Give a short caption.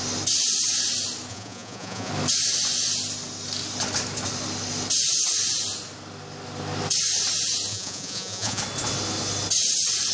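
Curled square baking cup forming machine running its cycle.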